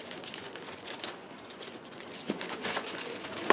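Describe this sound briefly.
Plastic bags crinkling and rustling as radio gear is handled and packed into a backpack, with a couple of sharp knocks as items are set down.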